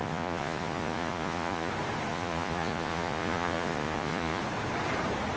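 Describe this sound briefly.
Steady rushing and churning of a car ferry's propeller wash in the wake astern, with a low rumble underneath.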